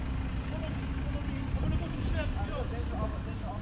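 A car engine idling: a steady low rumble with a faint held hum that fades about halfway through.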